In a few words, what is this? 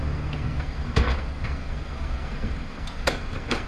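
tool case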